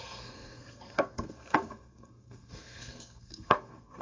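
A metal card-box tin being handled: a few light clicks and taps, then one loud metallic clang near the end as its lid is pulled off.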